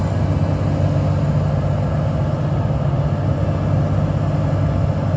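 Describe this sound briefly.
Doosan DX225LC-3 crawler excavator's diesel engine running steadily under load while the boom and arm are worked and the upper structure swings.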